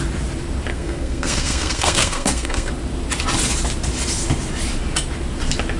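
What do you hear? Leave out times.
Paper pages of a booklet being turned and handled: a few soft rustles and light paper clicks.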